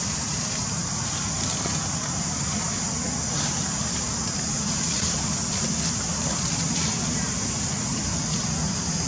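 Steady outdoor background noise: a constant high hiss with a low rumble underneath, and no single sound standing out.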